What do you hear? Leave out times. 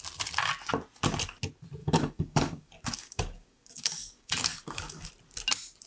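Hard plastic LEGO Technic pieces clicking, snapping and clattering as they are handled and pressed together by hand, with some rustling in between.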